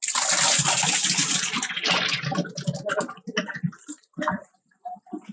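A large pot of thick onion-tomato gravy bubbling and spluttering as it cooks: a dense wet hiss for about two seconds, then irregular pops and plops.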